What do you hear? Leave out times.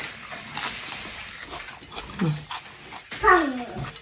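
A person chewing a lettuce wrap of soy-marinated shrimp and salmon with the mouth closed, giving soft, quiet crunching clicks. A few hummed 'mmm' sounds come in.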